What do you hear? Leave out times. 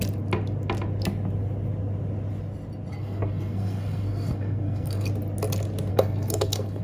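Soft roasted vegetables and oil sliding and plopping from a glass baking dish into a blender jar, with scattered clinks and knocks of the dish against the jar.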